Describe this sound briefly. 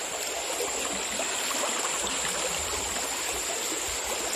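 Shallow river water running steadily, a constant burble of flowing water.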